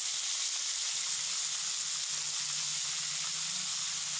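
Washed water spinach (kangkung) going into a wok of hot oil, setting off a loud, steady sizzle.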